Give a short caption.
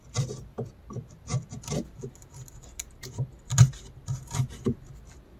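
Steel chisel paring a notch in a small plywood block held in a vise.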